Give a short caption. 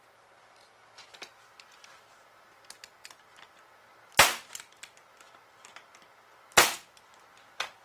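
Pneumatic stapler firing 1.5-inch galvanized staples into the corners of a wooden box frame. It fires five sharp shots.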